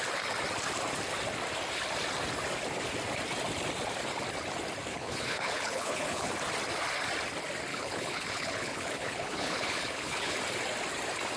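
Choppy river water lapping at the shore, with wind rumbling on the microphone and a few sudden louder slaps of water.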